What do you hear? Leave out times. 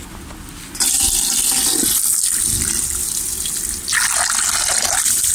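Water pouring from a canister into a metal frying pan, splashing in the pan.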